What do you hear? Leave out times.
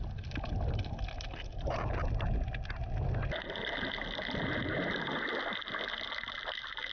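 Underwater sound picked up by a camera held below the surface while snorkelling: muffled, shifting water sloshing and bubbling with low rumbling and scattered clicks.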